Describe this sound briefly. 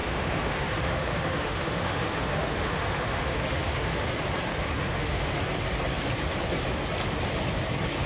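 Steady rushing of flowing water, unchanging throughout.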